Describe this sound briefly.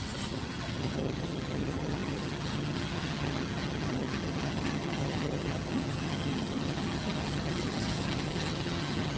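Freight cars of a long mixed freight train rolling past at close range: a steady rumble of steel wheels on rail, with a run of rapid wheel clicks over the rail joints.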